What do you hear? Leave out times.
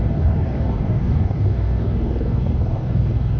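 Helicopter's turbine engine and rotor heard from inside the cabin, loud and steady.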